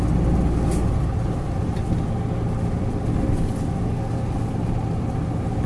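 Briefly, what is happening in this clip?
City bus engine heard from inside the cabin, its note rising as the bus pulls away and accelerates.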